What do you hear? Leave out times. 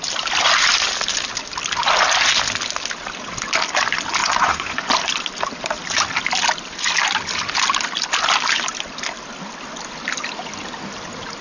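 Muddy water splashing and sloshing as it is bailed out of a shallow rock pool with a metal bowl and by hand: repeated splashes in two spells.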